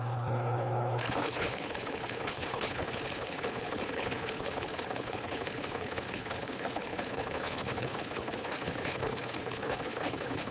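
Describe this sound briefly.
Teletype TT-7/FG (military Model 19) teleprinter printing a received message.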